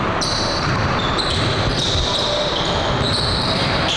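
Basketball game on a hardwood gym court: a ball bouncing, and a run of high-pitched sneaker squeaks over a steady hubbub of the gym.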